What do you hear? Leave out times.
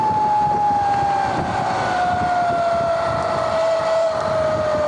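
Sur-Ron electric dirt bike's motor and chain primary drive whining under way, over wind and tyre noise.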